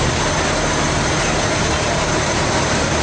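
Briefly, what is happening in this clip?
Fire trucks' diesel engines running steadily at close range, a loud, even rumble and rush with no siren.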